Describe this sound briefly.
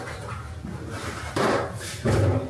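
Small objects being handled on a hard surface.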